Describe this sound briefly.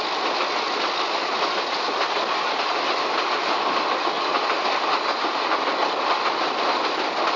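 An OSE class A.201 Alco RS-8 diesel locomotive hauling a train, heard from a carriage window: steady running noise of the train.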